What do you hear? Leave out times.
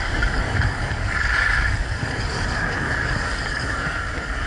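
Wind rushing over a moving action camera's microphone, mixed with skis scraping and hissing on groomed snow during a downhill run. The noise holds steady.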